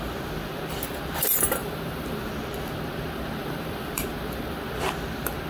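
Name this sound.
wire and beads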